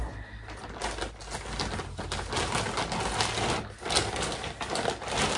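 Continuous crinkling, rustling handling noise as a large cross-stitch project on fabric is handled and unfolded.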